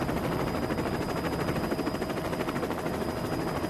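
Light aircraft engine running steadily in flight, heard from on board as a loud, even drone with a rapid pulse.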